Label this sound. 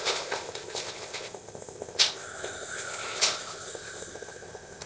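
telephone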